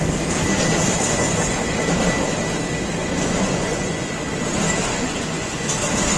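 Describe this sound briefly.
Intermodal freight train of trailers on flatcars rolling steadily past: a continuous rumble and clatter of steel wheels over the rails.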